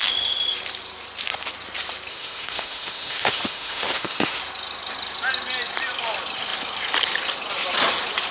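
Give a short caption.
Footsteps on forest leaf litter with a scattering of sharp snaps of dry twigs and branches.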